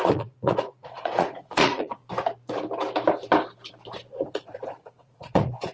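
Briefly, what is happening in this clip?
Cardboard box and its cardboard insert being handled and pushed back together: an irregular string of knocks, scrapes and rustles of cardboard, over a steady low hum.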